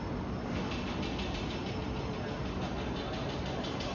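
Steady street-market background noise, a low rumble with no speech, and a crackling hiss in the upper range from about a second in.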